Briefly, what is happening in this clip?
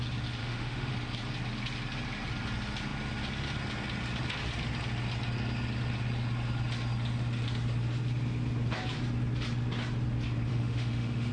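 Kubota B2650 tractor's three-cylinder diesel engine running steadily.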